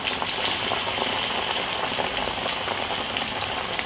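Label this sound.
deep frying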